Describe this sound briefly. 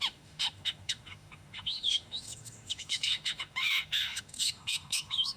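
Juvenile long-tailed shrike (cendet trotol) singing its rapid, high chattering twitter ('ngriwik') in short bursts.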